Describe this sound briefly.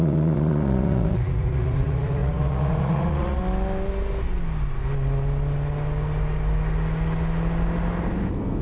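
BMW M performance car engine driving past and accelerating.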